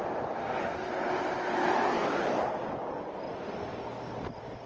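A vehicle passing on the road with a rushing sound of tyres and air, building to a peak about two seconds in and then falling away, leaving a faint low hum.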